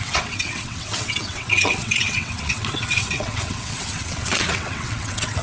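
Goats feeding on a heap of fresh napier grass: stalks and leaves rustling, with scattered crunching and clicks as they pull and chew, and one sharper click about three-quarters of the way through.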